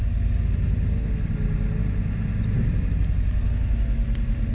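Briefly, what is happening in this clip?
Deutz DX 4.70 tractor's air-cooled four-cylinder diesel running steadily under load, heard from inside the cab as it pulls a PTO-driven Mengele manure spreader while spreading.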